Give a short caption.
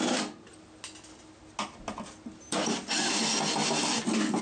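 Cordless drill-driver backing screws out of a sheet-metal instrument case.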